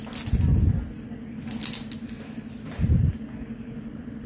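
Clear plastic shrink wrap being picked at and peeled from a plastic slime tub: a few sharp crinkles and clicks, with low bumps from the tub being handled about half a second in and again around three seconds.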